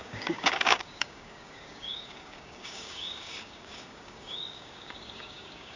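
A few sharp rustling clicks in the first second, then a bird giving a short rising call three times, roughly a second apart.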